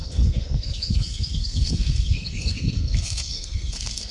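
Wind rumbling on the microphone, with a small bird singing a quick run of high, repeated chirps in the first half and a few more high notes later.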